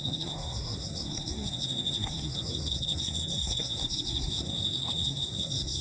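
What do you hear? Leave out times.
Insects trilling continuously in several high-pitched layers, each a fast, even buzz, over a low background rumble.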